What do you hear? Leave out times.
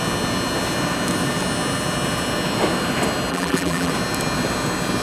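Steady hum of a parked electric limited-express train's equipment, with a Kintetsu red-and-white commuter train approaching and pulling into the platform, growing louder over the last part as its motor tones come in. A few short clicks sound along the way.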